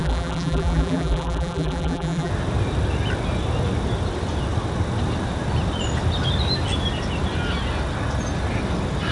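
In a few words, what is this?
goose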